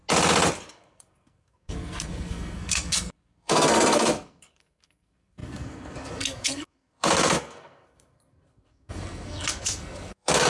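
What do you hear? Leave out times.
Replica automatic pistol firing on full auto.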